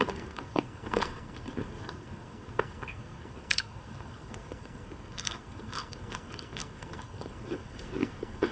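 A person chewing a mouthful of food close to the microphone: irregular short wet clicks and smacks of the mouth, the sharpest about three and a half seconds in.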